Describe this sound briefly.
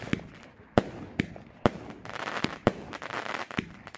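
A consumer firework battery firing shot after shot into the air.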